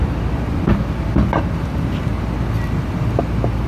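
Bamboo cutting board being set down and shifted on a stone countertop: three sharp knocks about half a second in, the last the loudest, then two light ticks near the end. A steady low hum runs underneath.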